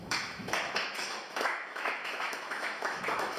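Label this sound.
applause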